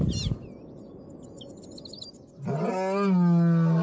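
A lion gives a loud, long roaring call held on one low pitch, starting about two-thirds of the way in. Before it come a short bird call at the start and faint bird chirping.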